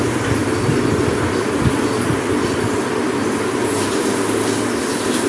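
Steady frying noise from a pan of onions and tomatoes cooking on the stove: a low rumble under an even hiss, with a faint click about one and a half seconds in.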